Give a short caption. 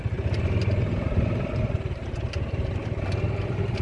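Golf cart driving, a steady low motor hum with rolling noise and occasional light clicks and rattles.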